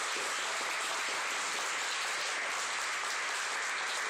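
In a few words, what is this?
applause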